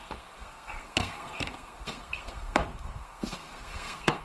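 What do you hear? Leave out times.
Dishes and bowls set down on a wooden table.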